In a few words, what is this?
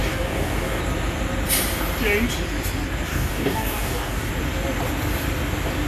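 bus engine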